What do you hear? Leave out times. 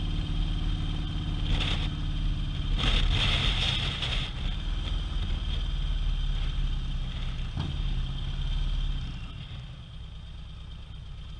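Harley-Davidson touring motorcycle's V-twin engine running under way, with wind noise at the handlebar camera and a few short sharp noises.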